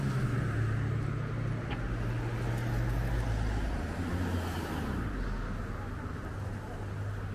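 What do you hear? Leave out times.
City street traffic.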